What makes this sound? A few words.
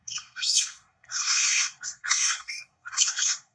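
monkey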